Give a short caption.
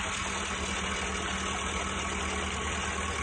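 Komatsu D20P bulldozer's diesel engine running steadily at work, its note dipping and picking up again a few times as the load changes.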